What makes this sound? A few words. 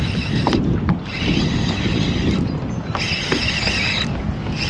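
fishing reel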